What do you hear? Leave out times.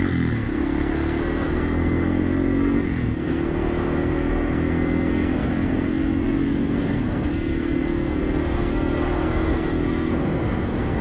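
Yamaha TW200's single-cylinder four-stroke engine running at low revs.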